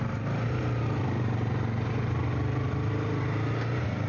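Motorcycle engine running steadily at low speed, heard from the bike itself, with an even, unchanging pitch.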